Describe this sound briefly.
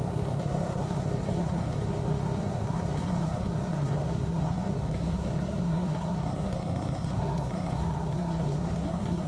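Allis-Chalmers B tractor's four-cylinder engine running steadily, with a slight wavering in pitch.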